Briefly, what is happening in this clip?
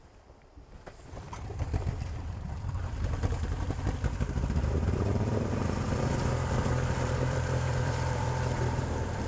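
A motor vehicle's engine running steadily.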